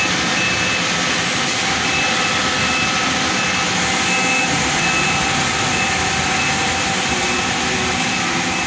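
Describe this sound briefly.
Intercity diesel coach engine running steadily as the bus pulls away from its bay, with a constant hum.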